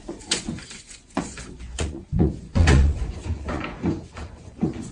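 Irregular rustling and small clicks of hands working pipe cleaners out of curled locs close to the microphone, with a dull thump about two and a half seconds in.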